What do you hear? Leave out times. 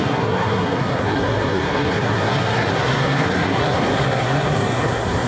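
Fully loaded log freight train passing close by: a steady rumble of wagon wheels on the rails.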